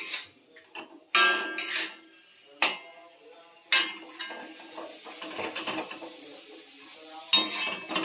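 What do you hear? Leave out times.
Metal spatula scraping and clanking against a metal kadai while stirring a thick besan-coated mixture: irregular knocks and scrapes, some with a short ring from the pan.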